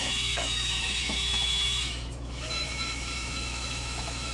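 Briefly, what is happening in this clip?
Panoramic dental X-ray unit with its arm circling the head during a scan: a steady mechanical whir with a low hum and a thin high tone.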